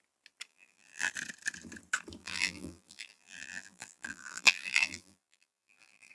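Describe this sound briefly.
A utility knife blade cuts and scrapes bars of dry soap, breaking off small pre-scored soap cubes and shavings. The crisp crunching and scraping comes in repeated bouts with short pauses between them.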